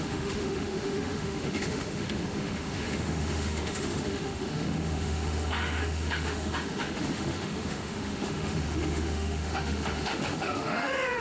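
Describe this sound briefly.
Engine and road noise inside the cab of a moving vehicle: a steady low drone whose deepest hum fades and returns a few times.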